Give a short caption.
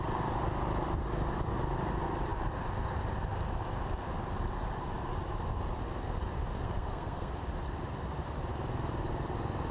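Steady wind noise on a handlebar camera's microphone from a moving bicycle.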